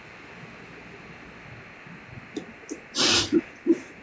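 A short, sharp burst of breath from a person about three seconds in, after a stretch of faint hiss.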